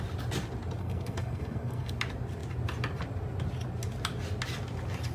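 Scattered light clicks and taps of a screwdriver and small parts being worked in a robot vacuum's opened plastic chassis, over a steady low hum.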